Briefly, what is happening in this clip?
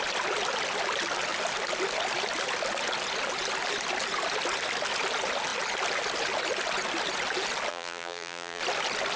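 Steady, unbroken sound of running water, like a flowing stream, with little low rumble.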